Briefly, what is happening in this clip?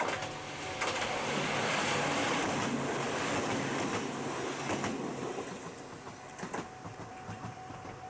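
Ohmi Railway 800-series two-car electric train approaching, passing close and receding.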